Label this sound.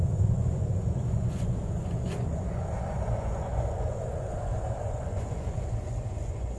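shovel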